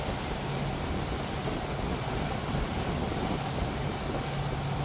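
Regal motorboat running underway: a steady engine hum under a rush of wind and water.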